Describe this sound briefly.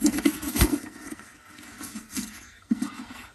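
Budgerigar hen scrabbling about in a wooden nest box: claws scratching and feathers rustling close to the microphone.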